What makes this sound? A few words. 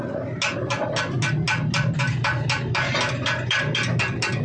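chipping hammer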